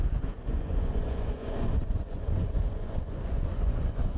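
Motorcycle engine running under way, mixed with a steady, gusty rush of wind over the microphone.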